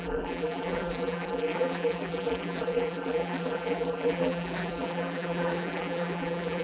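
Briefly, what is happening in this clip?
Wattbike trainer's flywheel and air fan spinning as it is pedalled.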